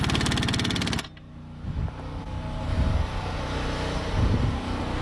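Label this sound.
impact wrench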